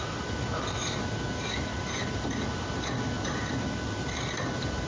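A few faint, irregular metallic ticks and clicks as an open-end wrench turns a choke-thread tap in a shotgun barrel's muzzle.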